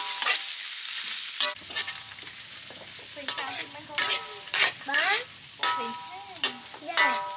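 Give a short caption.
Garlic, lemongrass, kaffir lime leaves and shallot hit hot oil in a steel wok and sizzle loudly at once.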